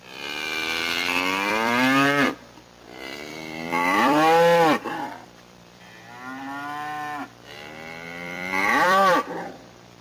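A cow mooing four times in long, drawn-out calls, the third one much quieter than the rest.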